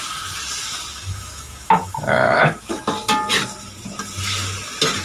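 Lais fish sizzling in a wok. About two seconds in, a sharp click is followed by a metal spoon scraping and knocking against the pan for a couple of seconds.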